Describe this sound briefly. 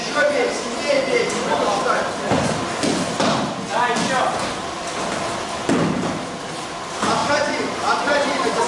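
Foam chanbara swords and shields clashing, a run of irregular thuds and slams as blows land on the round shields and padded gambesons, with voices throughout.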